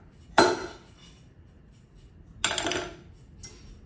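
Hammer striking a transfer punch set in a steel linear rail's bolt hole, marking the hole position on the lathe bed: one sharp metallic strike about half a second in, then a short rattling clatter of metal tools near three seconds and a light click after it.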